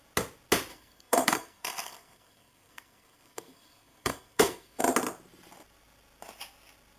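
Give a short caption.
A wooden mallet tapping small wooden clamp parts together on a board.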